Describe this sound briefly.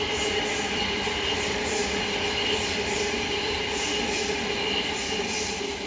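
Queensland Rail electric suburban trains.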